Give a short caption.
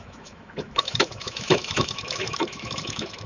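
Domestic sewing machine stitching through layered fabric in two short runs, with the fabric handled and shifted between them.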